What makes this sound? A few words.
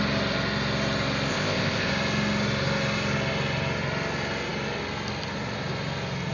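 tractor engine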